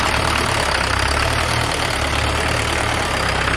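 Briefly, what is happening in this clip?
A diesel machine engine running steadily at an even speed.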